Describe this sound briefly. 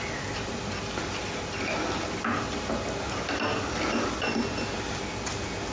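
Steel tools and parts clinking and knocking against a metal shaper's tool head during hand work: a handful of separate clinks.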